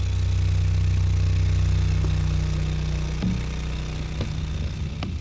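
An engine running steadily with a low hum that grows louder and then slowly fades, with a few faint knocks in the second half.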